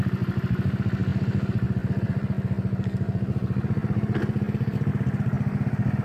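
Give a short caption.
Yamaha Mio scooter's single-cylinder four-stroke engine, freshly rebuilt with a 58.5 mm bore-up piston and cylinder block.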